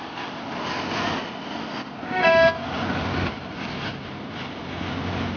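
A single short horn toot, one pitched blast of under half a second about two seconds in, over a steady noisy outdoor street background.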